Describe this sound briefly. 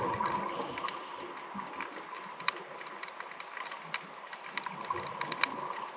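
Scuba regulator exhaust.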